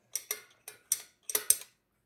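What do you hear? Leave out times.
Metal push rod clicking and clinking against the valve-train parts of a Briggs & Stratton engine as it is worked into place by hand.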